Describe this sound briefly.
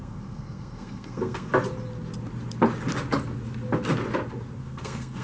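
Footsteps on a rubble-strewn floor.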